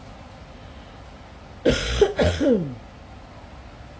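A person coughing twice in quick succession about two seconds in: two loud, harsh coughs about half a second apart.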